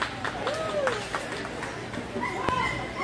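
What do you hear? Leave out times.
Indistinct talk and chatter of people in a large hall.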